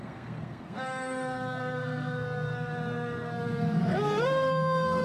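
Fire engine's siren starting about half a second in, its pitch sinking slowly, then climbing in steps and sweeping up steeply near the end, over the rumble of the truck's engine as it pulls out of the station.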